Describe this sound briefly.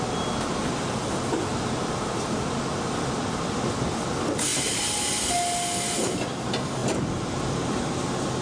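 Electric local train running along the line, a steady rumble of wheels on rail.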